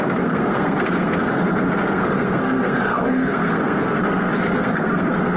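Steady rumble and hiss of a car driving in heavy rain, heard from inside the cabin: road, engine and rain noise.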